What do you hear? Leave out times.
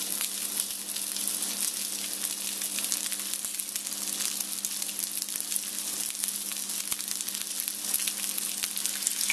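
Irish bacon rashers, sausages and white pudding sizzling in a little olive oil in a non-stick frying pan.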